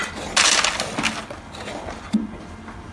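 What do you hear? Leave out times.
Gloved hands dropping and packing dry, crumbly homemade sodium-silicate high-temperature cement, with soft crunching, rustling and squishing.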